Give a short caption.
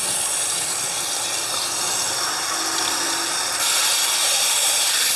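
Water spraying from a garden hose's spray nozzle onto a freshly plucked chicken and the wet wooden table, rinsing off stray feathers.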